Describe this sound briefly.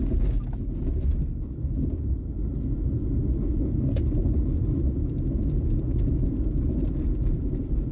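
Car driving slowly over a rough, rocky dirt trail, heard from inside the cabin: a steady low rumble of tyres and suspension with scattered knocks and rattles.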